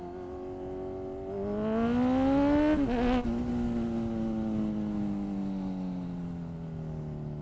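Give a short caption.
Motorcycle engine accelerating under way.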